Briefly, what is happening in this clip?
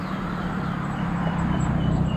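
Road traffic: a vehicle driving past on a road bridge.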